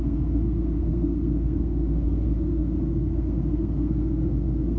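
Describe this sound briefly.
Steady cabin noise inside a Southwest Airlines Boeing 737 in flight, heard from a window seat over the wing: the constant low drone of the jet engines and rushing air.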